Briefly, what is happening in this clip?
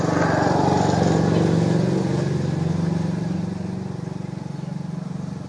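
A motor vehicle's engine passing by.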